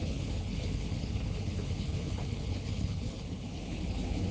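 Steady low rumble of the GoldenPass panoramic train running along the track, heard from inside the carriage.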